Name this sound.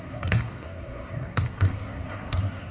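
impacts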